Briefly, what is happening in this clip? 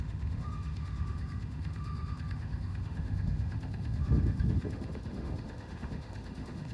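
A vehicle engine running with a low rumble while a backup alarm beeps on and off in short runs.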